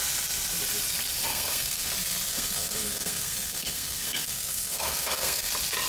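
Shrimp sizzling in hot oil in a pan, a steady hiss with a couple of light clicks about three and a half seconds in.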